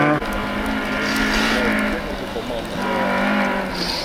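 Rally car engines. A loud, steady engine note cuts off abruptly about half a second in. After it, a fainter engine is heard further off, its pitch rising and falling with the throttle in two spells.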